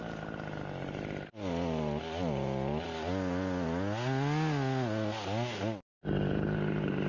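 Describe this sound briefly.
Two-stroke gas chainsaw cutting through a fallen tree trunk.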